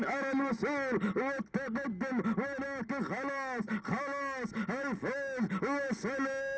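A man's excited race commentary, delivered fast and continuously with rising and falling pitch. Near the end it breaks into one long held call.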